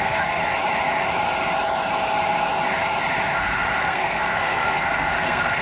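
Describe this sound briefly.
Passenger train running at speed on a main line, heard from inside its rear carriage: a steady rumble with a steady tone over it.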